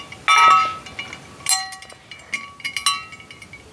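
Small hard objects clinking and clicking together, with three louder ringing clinks about half a second, a second and a half, and three seconds in.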